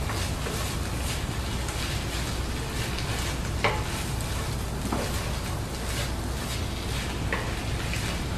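Chorizo with freshly added chopped onion, carrot and celery sizzling steadily in its own fat in a hot Dutch oven as it is stirred in. There are a few brief knocks of the stirring utensil against the pot.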